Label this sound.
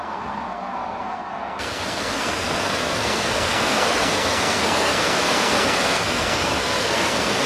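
waterfall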